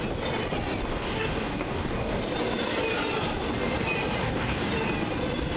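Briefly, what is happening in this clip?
Norfolk Southern freight cars rolling past, with wheels clicking steadily over rail joints and occasional high squeal from the wheels.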